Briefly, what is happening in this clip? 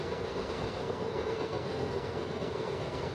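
Diesel railcar heard from inside the passenger cabin, running at steady speed. Engine and wheels on the rails make a continuous, even rumble.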